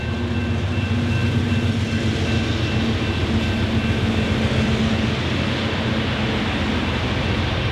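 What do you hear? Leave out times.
Diesel locomotives hauling a heavy iron-ore train go past under power.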